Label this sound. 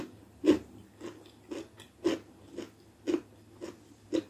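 cucumber chewing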